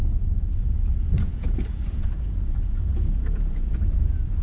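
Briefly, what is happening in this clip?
Steady low rumble of a Renault car's engine and tyres on the road, heard from inside the cabin while driving.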